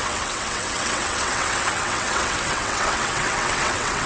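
00 gauge model train running: a steady whirring of the coaches' wheels rolling along the track.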